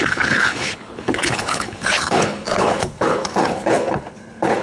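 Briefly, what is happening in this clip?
Hard plastic and metal car parts clicking, knocking and rattling as the front end of a car is pulled apart by hand.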